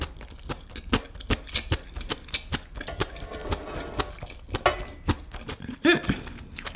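Close-miked eating sounds: a wooden spoon scraping and tapping a black pan to gather the last grains of fried rice, with chewing and lip smacks, heard as a string of short, sharp clicks.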